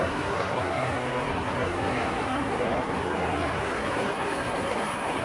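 Paramotor engine and propeller running steadily in flight, with a rush of air; the engine's tone fades near the end.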